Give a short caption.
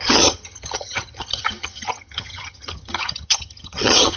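Close-miked eating of spicy jjambbong noodle soup.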